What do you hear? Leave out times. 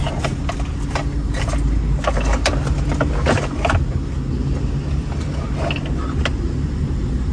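Plastic dashboard trim panels, connectors and wiring being handled and fitted back into a pickup's dash: scattered clicks, taps and knocks, with a low steady hum underneath.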